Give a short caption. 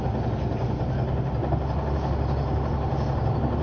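Caterpillar C9 ACERT diesel engine of a Neoplan AN459 articulated bus, heard from inside the bus, running steadily under way.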